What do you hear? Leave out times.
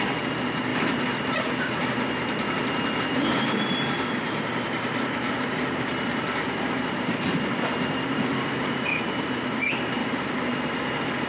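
Semi-truck tractor's diesel engine idling steadily with a held whine.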